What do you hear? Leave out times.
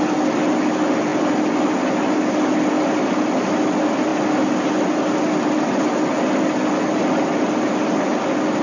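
Tractor engine running steadily at a constant speed: an even, unbroken hum with one constant tone.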